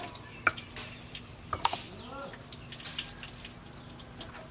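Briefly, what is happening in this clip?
Wooden pestle pounding in a mortar.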